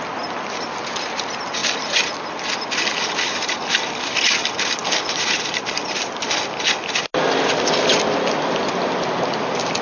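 Two kittens eating wet cat food from a tray: quick, irregular wet chewing and lapping clicks, densest in the middle, with a brief dropout about seven seconds in, after which the eating continues more softly.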